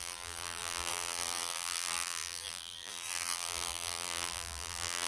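Dry straw bedding rustling and swishing as it is forked up and shaken out with a pitchfork, in a run of scratchy swishes about a second apart.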